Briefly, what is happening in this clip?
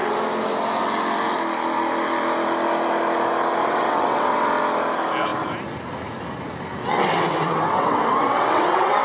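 Muscle cars launching off the line and accelerating hard down a drag strip, the engine note climbing and falling back in steps through the gear changes.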